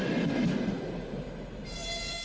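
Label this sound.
passenger train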